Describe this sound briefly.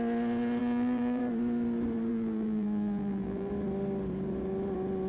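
Yamaha YZF-R6's inline-four engine through an aftermarket SC-Project exhaust, running at steady part throttle with its pitch drifting slowly up and down.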